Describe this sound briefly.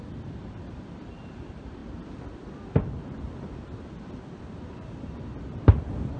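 Aerial fireworks shells bursting.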